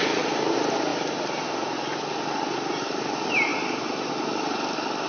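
Two short, high squeaks that glide downward, one at the start and another about four seconds later, typical of a baby monkey's cry, over a steady low drone.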